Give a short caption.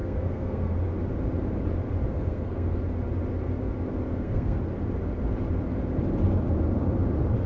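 Daihatsu Gran Max van's cabin at steady highway speed: a continuous low engine drone with road and tyre noise, heard from inside.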